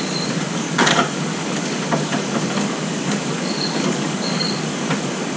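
A few scattered plastic clicks and knocks from hands working on the deck fittings of a Fury One sit-on-top fishing kayak, the loudest about half a second in. A few short high-pitched peeps are heard as well.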